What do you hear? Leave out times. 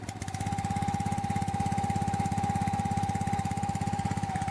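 Small air-cooled OHV stationary petrol engine running steadily on a naphtha-and-alcohol cleaning solvent instead of petrol.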